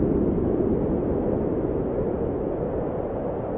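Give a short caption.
A steady low rumble of noise.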